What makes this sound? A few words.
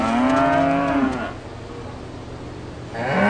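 cattle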